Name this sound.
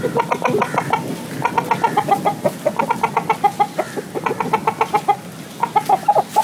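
chicken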